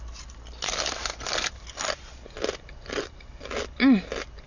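Crisp jalapeño chips being bitten and chewed, with a run of loud, sharp crunches about a second in, then softer chewing crunches. There is a brief hummed 'mm' from the eater near the end.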